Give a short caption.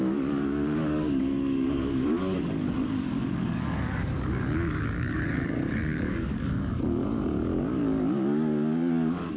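Yamaha YZ250F four-stroke single-cylinder motocross engine being ridden hard, heard from the bike's on-board camera: the pitch climbs and falls again and again as the rider opens and shuts the throttle.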